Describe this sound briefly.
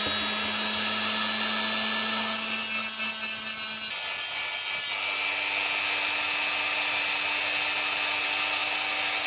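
Handheld rotary tool with a small cutting disc running at high speed.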